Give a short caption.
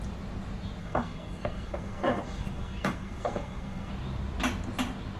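A handful of light clicks and taps of a plastic measuring cup and sauce bottle being handled against a ceramic bowl, about seven in all.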